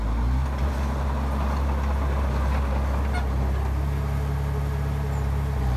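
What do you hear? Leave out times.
Diesel engine of a Komatsu D20P bulldozer running under working load.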